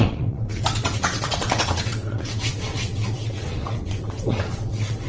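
Hands rubbing aftershave splash mixed with balm into a freshly shaved face and neck: a run of quick, irregular scratchy rubbing strokes of skin on skin.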